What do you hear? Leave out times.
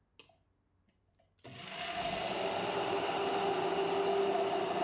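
Hand-held immersion blender running in a tall beaker to purée silken tofu batter until smooth.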